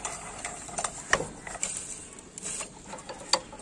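Scattered light clicks and taps of a hand tool against a motorcycle engine and its fittings, irregular, with sharper knocks about a second in and again near the end.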